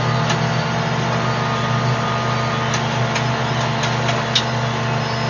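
Steady low hum of running endoscopy equipment during a gastroscopy, with a few faint clicks and one sharper click late on.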